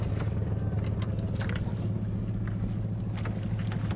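Small outrigger boat's engine running steadily, a low even drone with a fast regular pulse, with short knocks and splashes over it.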